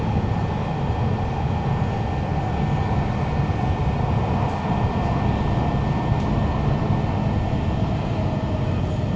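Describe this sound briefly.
Kawasaki Heavy Industries C151 metro train heard from inside the car while running on the track: a steady rumble of wheels and running gear. Over it sits the faint whine of its GTO-VVVF traction equipment, with one tone gliding slowly down in pitch in the later part.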